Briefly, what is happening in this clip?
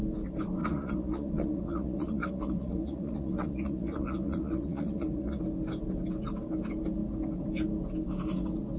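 Close-miked chewing and crunching of crispy fried chicken: many small crackling clicks.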